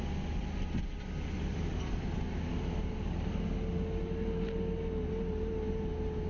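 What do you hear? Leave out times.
Intercity coach on the move, heard from inside the passenger cabin: a steady low engine and road rumble, with faint whining tones that drift slowly in pitch.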